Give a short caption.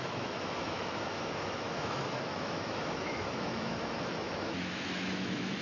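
Heavy rain pouring steadily.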